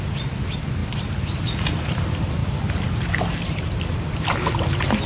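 Light splashing and sloshing of water as macaques swim at the edge of a pond, with scattered short clicks and splashes over a steady low rumble.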